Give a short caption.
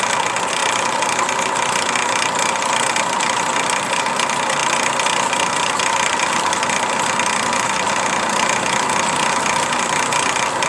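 A steady machine hum with a constant pitched note, unchanging in level.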